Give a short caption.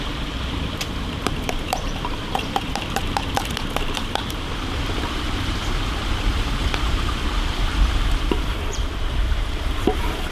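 Fresh bell peppers being torn open by hand, with crisp cracks and snaps, and a knife cutting on a wooden board, over the steady flow of a forest stream.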